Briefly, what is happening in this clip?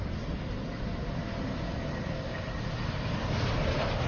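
Emirates Airbus A380 rolling out just after touchdown.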